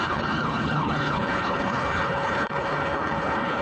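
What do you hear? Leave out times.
Street traffic rumbling under several steady horn tones held throughout.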